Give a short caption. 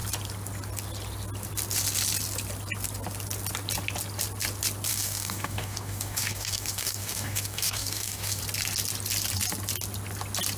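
Garden hose spraying into a shallow plastic water dish.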